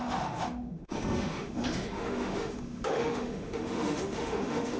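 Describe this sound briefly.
Metal spoons clinking and scraping against steel pots and bowls as soup is scooped and stirred, in a string of separate clinks and knocks.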